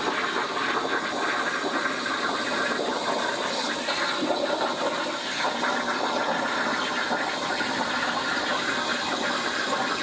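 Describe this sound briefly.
Hypertherm plasma torch cutting quarter-inch mild steel: a loud, steady hiss of the arc and air jet.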